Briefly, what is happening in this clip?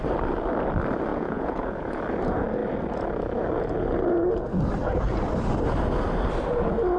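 Wind buffeting an action camera's microphone on an open ski slope, a steady rushing noise that rises and falls in strength.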